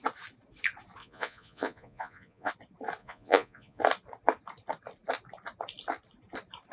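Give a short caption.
Close-miked eating sounds: a person biting and chewing sauce-coated food, with many quick wet mouth clicks and smacks.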